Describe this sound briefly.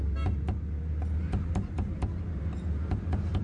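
Meat cleaver chopping roast pork on a round wooden chopping block.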